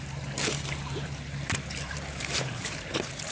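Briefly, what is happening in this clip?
Dry leaves and loose soil rustling and crunching in bursts, with scattered sharp clicks.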